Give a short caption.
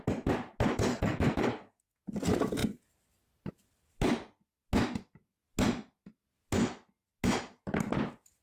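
Metal clicks, knocks and short scrapes from a steel rod and its worm-gear bracket being handled and worked on a wooden workbench.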